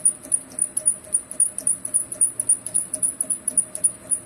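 Hafco AL-356V metal lathe running with a 10 mm end mill cutting into the spinning workpiece. A rapid, even high chirping repeats about six times a second over a steady pulsing machine hum.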